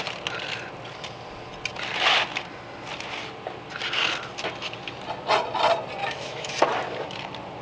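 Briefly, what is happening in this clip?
Aluminium foil crinkling and rustling in irregular bursts as gloved hands press and move a smoked brisket resting in opened foil.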